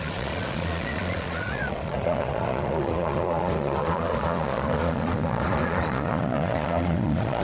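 Ocean surf washing in, with wind buffeting the microphone. A rushing noise swells from about two seconds in and stays loud.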